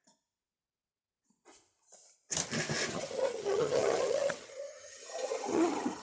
Sound effects > Objects / House appliances
sunroom door open and close at different speeds
close, door, notabanana, open